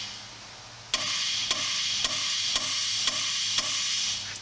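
Hammer striking a Jeep Grand Cherokee's aluminum steering knuckle to pop the lower ball joint stud loose. There is one blow at the start, a pause of about a second, then a string of about seven sharp, ringing metal blows, roughly two a second.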